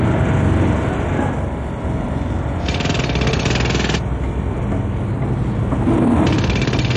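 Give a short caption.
Pile hammer driving steel sheet piles.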